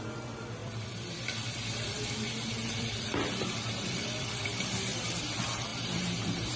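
Ground beef keema sizzling in a pot while it is stirred with a spatula, with one sharp knock a little before halfway through.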